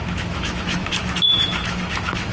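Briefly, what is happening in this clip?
Plastic spoon stirring slime in a plastic bowl.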